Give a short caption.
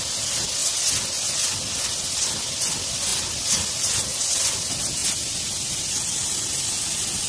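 Gas torch lit with a click.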